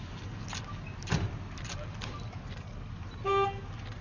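Steady low rumble of outdoor traffic with a few sharp clicks and knocks, and near the end a single short car horn toot, the loudest sound here.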